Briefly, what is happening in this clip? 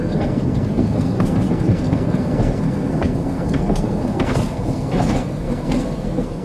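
KTM-5 (71-605) tram running close by on heavily worn track.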